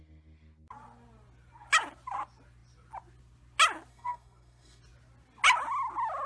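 A sleeping puppy yipping and whimpering in its sleep: about five short, sharp yips, then a longer whining howl near the end that falls in pitch.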